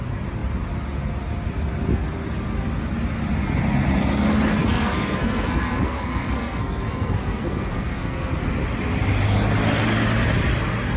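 City street traffic: two cars pass close by, one about three and a half seconds in and another about nine and a half seconds in, over a steady rumble of traffic.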